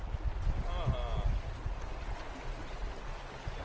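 Shallow stream flowing, with a low gusty rumble of wind on the microphone. A short voice sound comes about a second in.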